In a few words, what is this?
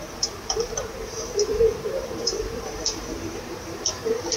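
computer mouse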